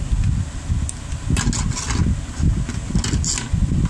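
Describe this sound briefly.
Short plastic clicks and scrapes as a feature phone's back cover is pried off and its battery lifted out, in three small clusters, over a steady low rumble.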